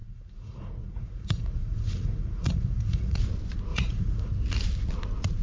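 Three-prong hand cultivator raking through dry sugarcane peelings on grass: a light scratchy rustle with four sharp clicks, a little over a second apart.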